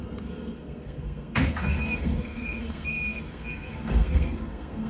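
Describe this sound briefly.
Interior of a Sinara-6254 trolleybus: a low steady rumble.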